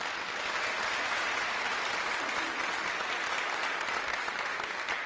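An audience applauding: many people clapping together in a dense, steady patter that starts suddenly and begins to die away near the end.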